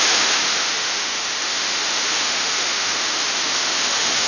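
Heavy typhoon rain pouring steadily, a dense even hiss.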